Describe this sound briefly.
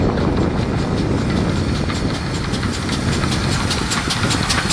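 GWR 5101 class Prairie tank steam locomotive 5164 working hard with a train of carriages, a heavy low rumble growing louder as it approaches.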